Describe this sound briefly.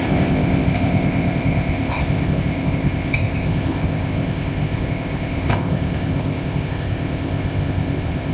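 A steady machine hum runs throughout.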